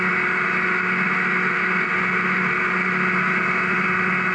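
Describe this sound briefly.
Corded electric Stihl chainsaw running at a steady, even pitch while carving a small branch log.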